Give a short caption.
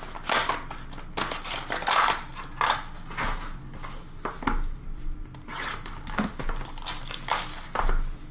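Foil trading-card pack wrappers crinkling and tearing as hockey card packs are ripped open by hand, in irregular bursts of crackling.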